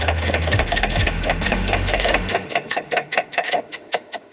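Baby Lock Accomplish straight-stitch sewing machine stitching through eight layers of leather: a fast, even run of needle clicks, about seven a second, over a low motor hum. About halfway in the hum stops and the clicks slow, thin out and fade away.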